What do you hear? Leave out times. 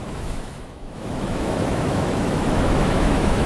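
Small waves breaking and washing up a sandy beach.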